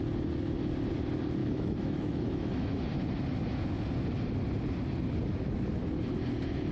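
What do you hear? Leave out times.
Yamaha TW200's 196cc single-cylinder four-stroke engine running steadily at cruising speed while riding, mixed with loud low rushing wind and road noise. The engine note dips slightly in pitch a couple of times as the throttle eases.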